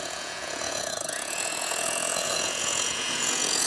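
Electric hand mixer running steadily, its beaters whipping cream cheese in a mixing bowl as chokecherry juice is beaten in.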